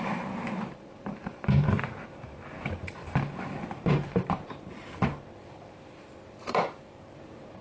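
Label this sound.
hand mixer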